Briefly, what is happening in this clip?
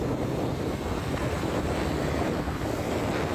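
Heavy wind rushing over the microphone of a motorcycle riding at speed, with the motorcycle's engine running underneath.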